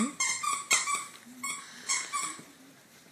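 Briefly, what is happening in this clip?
Greater Swiss Mountain Dog chewing and mouthing a plush cow toy: a quick series of short, sharp sounds at the same pitch.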